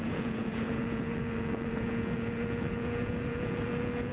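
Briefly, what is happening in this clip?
Motorcycle engine running at a steady highway cruise, under heavy wind rush on the microphone. The engine note sags slightly.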